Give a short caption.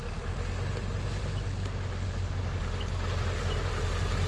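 A motor running steadily with a fast, even pulsing.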